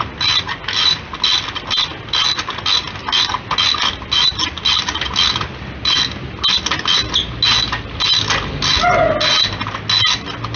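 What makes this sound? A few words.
ratchet wrench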